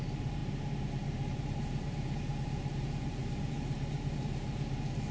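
A steady low hum, like an engine idling, with a wash of hiss above it.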